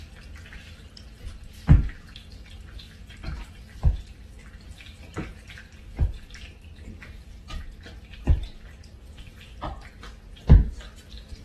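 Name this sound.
footsteps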